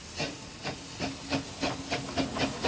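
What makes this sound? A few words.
steam locomotive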